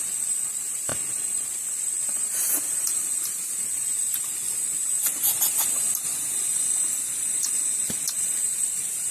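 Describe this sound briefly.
A man eating with his hands and mouth close to the microphone, gnawing buffalo meat off a bone and chewing, heard as scattered sharp mouth clicks and smacks.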